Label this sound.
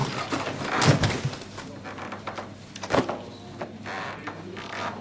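briefcase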